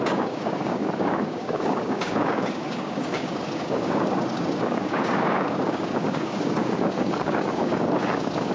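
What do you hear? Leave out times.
Passenger train running at speed, heard from an open carriage window.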